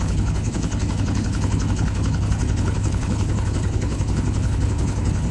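ANZE CNC leather hole-punching machine punching at high speed: a rapid, even stream of knocks, many a second, over a steady low hum.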